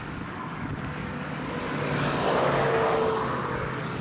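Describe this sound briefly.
A car passing by on the road.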